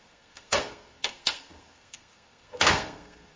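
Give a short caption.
Kenmore electric dryer's steel front panel and door being handled and pushed into place.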